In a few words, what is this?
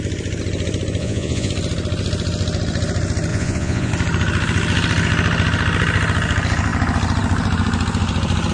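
vehicle engine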